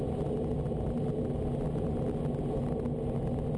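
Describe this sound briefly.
Porsche 996 Turbo's twin-turbo flat-six heard from inside the cabin with road rumble, running at a steady pitch while driving along the runway.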